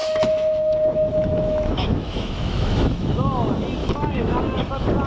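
BMX start-gate cadence ending in its long final tone, held for about two seconds, as the gate drops with a sharp crack just after the tone begins. The bike then rushes down the start ramp with loud wind noise on the helmet-mounted GoPro and the rumble of the tyres.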